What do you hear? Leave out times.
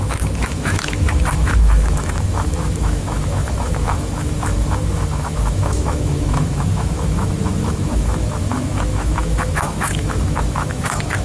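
Rabbit chewing raw carrot and cabbage.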